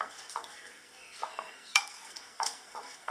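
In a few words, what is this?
spoon stirring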